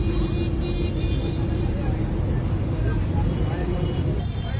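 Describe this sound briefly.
Busy roadside ambience: steady road traffic noise with the chatter of people's voices around a street food stall.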